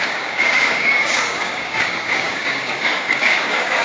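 Crowd noise around an amateur boxing bout: a steady din of many voices, with a few short sharp sounds standing out.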